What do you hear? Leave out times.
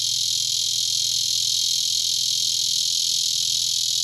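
Prairie cicada (Tibicen dorsatus) singing.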